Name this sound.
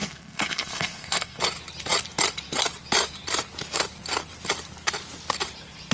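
wood chopping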